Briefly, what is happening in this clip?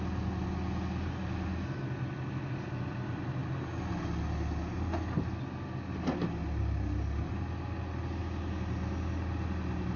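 Caterpillar 444 backhoe loader's diesel engine running steadily while the backhoe arm is worked, its low note dipping and rising a few times under hydraulic load. A few sharp knocks from the moving arm come through over the engine.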